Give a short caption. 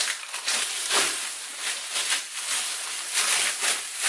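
Plastic masking sheeting crinkling and rustling as it is pulled and bunched off a freshly painted car body, with masking tape peeling away. The rustling comes in stretches broken by a few short pauses.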